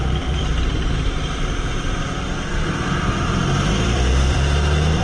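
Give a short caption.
Sport motorcycle engine ridden through traffic, its pitch climbing and falling repeatedly as it revs and shifts through the gears, over steady wind and road noise.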